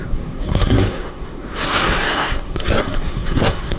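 A few light knocks and clicks with a short rustle in between, handling noise in a workshop, over a faint steady low hum.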